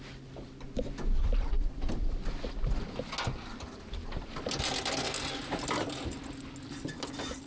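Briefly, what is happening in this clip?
Rental fishing boat's electric motor humming steadily under many small clicks and knocks, with a low rumble coming and going.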